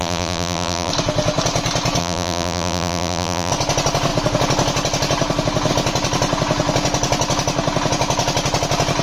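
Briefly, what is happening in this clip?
Diesel generator engine running steadily, with a fast, even firing beat that holds throughout.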